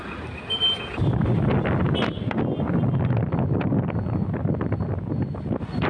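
Busy road traffic with motorbikes and auto-rickshaws; from about a second in, a much louder, rough low rumble takes over, like a vehicle passing close.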